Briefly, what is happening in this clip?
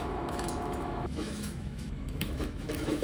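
Knife cutting through a crispy pan-toasted tortilla on a ceramic plate: small crackles and clicks.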